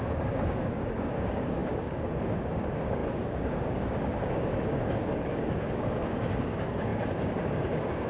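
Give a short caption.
Freight train of tank cars, gondolas and boxcars rolling across a steel truss bridge: a steady rumble and rattle of wheels on rail.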